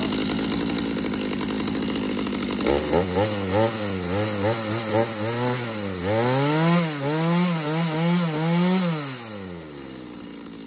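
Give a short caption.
Stihl 021 two-stroke chainsaw engine running steadily.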